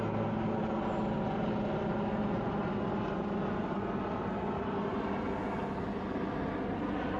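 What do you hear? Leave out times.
Steady mechanical drone of a running machine.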